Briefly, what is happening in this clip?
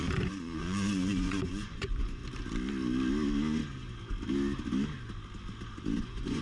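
KTM 250 XC-W two-stroke dirt bike engine, revving up and down over and over while being ridden off-road.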